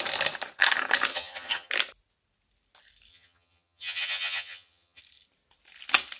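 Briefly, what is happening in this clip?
Clear plastic piping bags crinkling as they are handled and squeezed, with small plastic beads spilling out of them onto slime. It starts with a few short crinkles.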